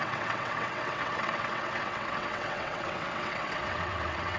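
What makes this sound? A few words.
blender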